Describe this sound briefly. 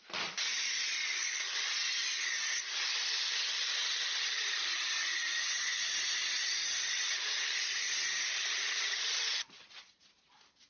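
Angle grinder cutting through a black plastic crate, running with a steady high whine in two long cuts.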